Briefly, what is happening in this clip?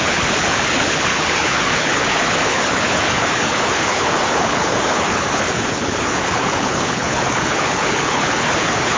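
Steady rush of wind and road noise over the microphone of a camera riding on a car lapping a race track at speed, with no clear engine note standing out.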